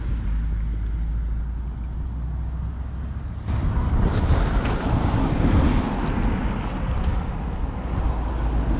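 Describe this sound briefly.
Scale RC crawler on an all-metal MN Models D90 chassis driving over loose gravel, its tyres crunching and clicking on the stones, under a steady low rumble.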